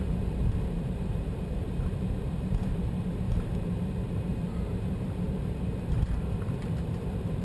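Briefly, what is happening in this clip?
Steady low rumble inside the cabin of an Embraer 190 jet as it taxis, with its two GE CF34-10E turbofans running.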